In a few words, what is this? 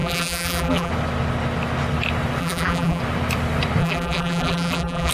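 torque wrench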